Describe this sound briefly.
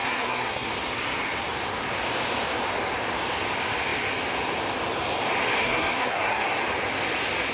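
Boeing 737-8 MAX's CFM LEAP-1B turbofan engines at take-off power as it departs, a continuous jet rush that swells and eases in slow waves.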